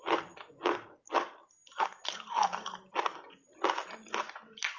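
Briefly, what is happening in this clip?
Ice coated in dry matcha powder being bitten and chewed.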